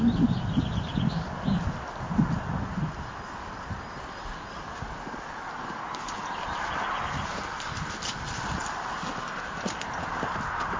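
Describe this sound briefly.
An Arabian horse walking on grass.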